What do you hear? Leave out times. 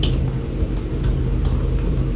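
Typing on a computer keyboard: irregular runs of keystrokes throughout, over a steady low hum.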